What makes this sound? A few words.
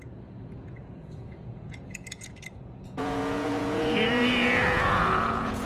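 car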